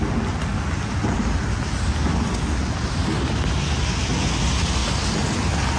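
Steady rain with traffic on a wet street; the hiss of a car's tyres on the wet road swells about halfway through. A single sharp tick about three and a half seconds in.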